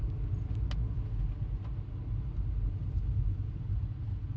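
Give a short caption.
Steady low road and engine rumble heard inside the cabin of a moving car.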